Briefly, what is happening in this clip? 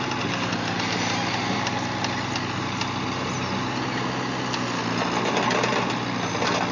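Diesel engine of a CAT 312 excavator running steadily.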